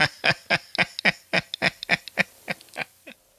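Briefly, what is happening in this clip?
A man laughing.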